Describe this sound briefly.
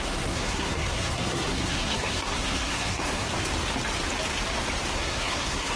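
Steady rain falling.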